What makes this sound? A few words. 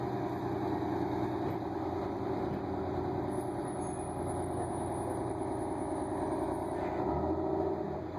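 bus engine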